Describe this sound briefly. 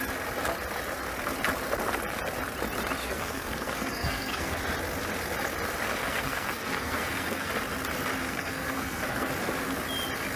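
Mountain bike being ridden along a dirt track.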